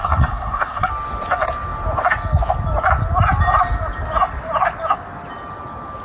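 Wood frogs calling in a breeding chorus: many short calls overlapping in quick succession, thinning out in the last second or so. It is the season's first chorus, the frogs having just woken.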